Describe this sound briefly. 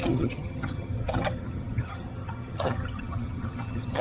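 Water dripping and splashing off a gill net as it is paid out by hand over the side of a small wooden boat. Several sharp clicks and knocks are scattered through it, over a steady low hum.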